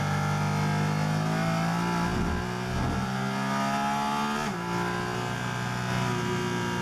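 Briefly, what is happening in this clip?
Porsche Cayman GT4 RS Clubsport's four-litre flat-six racing engine, heard from inside the cockpit, pulling hard under acceleration.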